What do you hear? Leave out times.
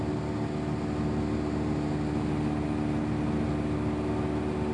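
Single-engine Cessna's piston engine and propeller droning steadily in cruise flight.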